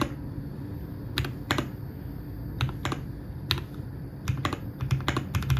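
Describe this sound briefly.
Typing on a computer keyboard: irregular single keystrokes.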